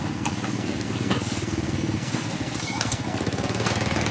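A small engine running, growing louder toward the end, with scattered sharp clicks and knocks over it.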